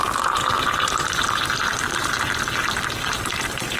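Hot water poured in a thin, steady stream from a gooseneck kettle into a mug over tea bags.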